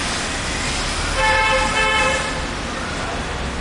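Steady street traffic noise, with a vehicle horn sounding briefly about one and a half seconds in.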